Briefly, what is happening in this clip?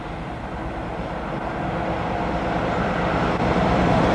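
Class 60 diesel-electric freight locomotive.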